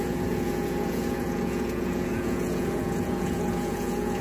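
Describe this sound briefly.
A fishing boat's engine and deck machinery running with a steady hum of constant pitch and no change in level.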